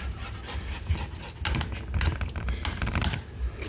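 Metal fork clicking and scraping against a plastic food container as it picks at chunks of cooked meat: several sharp, light clicks in the second half.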